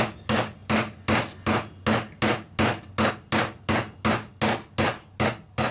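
A hammer gently tapping a new oil seal into the aluminum closing plate of a Kohler KT17 engine: light, even taps, about two and a half a second.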